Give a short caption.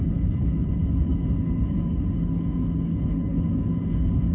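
Jet engine and airflow noise inside the cabin of a climbing easyJet Airbus A320-family airliner.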